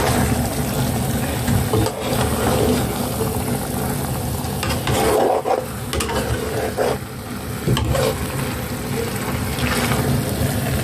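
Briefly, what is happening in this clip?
A spoon stirring thick spinach and mushroom soup in a cooking pot, giving scattered scrapes and soft knocks, over a steady low hum.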